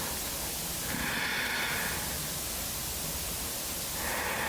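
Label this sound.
breathing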